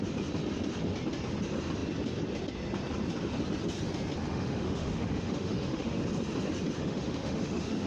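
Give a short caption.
Ferromex freight train's boxcars rolling past close by, steel wheels running over the rails with a steady, loud rumble.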